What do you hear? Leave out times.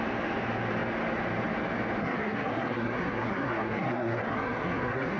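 Mi-8 helicopter hovering, a steady drone from its twin turboshaft engines and rotors.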